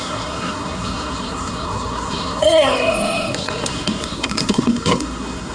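Elevator hall chime: a single ding about two and a half seconds in, fading away over about a second. A few light clicks and knocks follow.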